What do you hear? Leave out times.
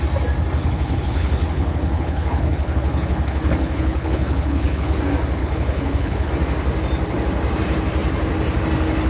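Pakistan Railways diesel locomotive passing close with its engine running in a deep, steady rumble.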